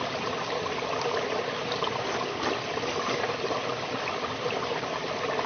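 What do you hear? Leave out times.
Mountain stream flowing steadily over rocks, an even rush of water.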